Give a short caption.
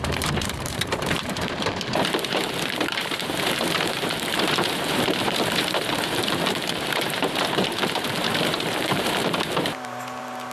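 Nickel-size hail and heavy rain pelting a car's roof and windshield, heard from inside the car as a dense, loud rattle of hits.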